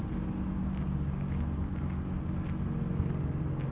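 A steady low mechanical hum that holds one even pitch throughout, with a few faint ticks over it.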